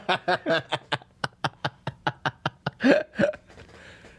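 A person laughing: a long run of quick, even laugh pulses, about five a second, with two louder ones about three seconds in, then trailing off to breathing.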